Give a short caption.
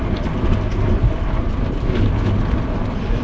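Steady rumble of a bicycle rolling over tiled sidewalk paving, with a few light clicks and rattles.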